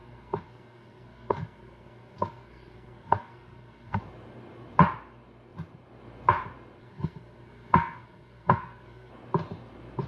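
Kitchen knife chopping boiled sheep offal on a plastic cutting board: a dozen or so separate knocks, roughly one a second.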